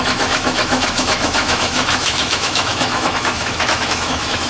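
Crayon rubbed quickly back and forth over paper on a hard table: a soft, even run of scratchy strokes, several a second.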